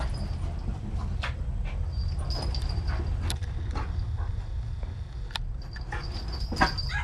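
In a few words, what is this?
rooster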